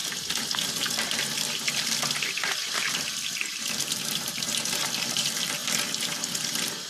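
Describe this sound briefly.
Water running from a tap into a stainless-steel sink, splashing over a vegetable being rinsed by hand under the stream.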